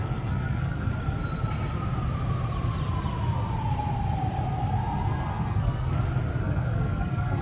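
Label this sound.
siren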